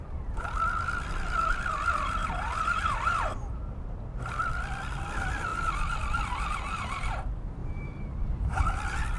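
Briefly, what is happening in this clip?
Spinning reel being wound in against a hooked fish.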